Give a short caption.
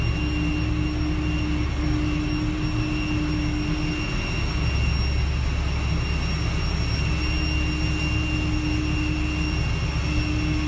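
Steady pushback noise heard from inside a towbarless aircraft tug's cab: the tug's heavy engine running under load, with a steady high turbine whine from the Airbus A320 it is pushing.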